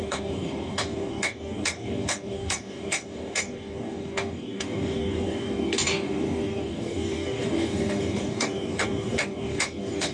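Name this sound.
hammer on anvil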